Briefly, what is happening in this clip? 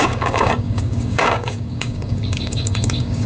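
Clicks and crackles of a clear plastic blister tray as an action figure is pried out of it by hand.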